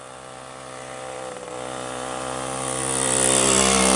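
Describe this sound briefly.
Two vintage motorcycle engines pass in turn under load on a hillclimb.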